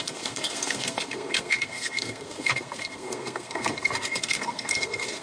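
Plastic wiring-harness connectors and cables being handled: an irregular run of small clicks and rustling, with one sharper plastic click about one and a half seconds in.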